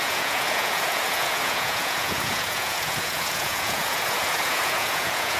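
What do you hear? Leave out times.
Heavy hurricane rain pouring steadily onto a flooded street, an even hiss that does not let up.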